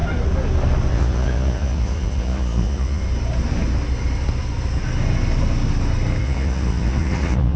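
Wind buffeting the camera's microphone: a steady low rumble with a faint hiss above it.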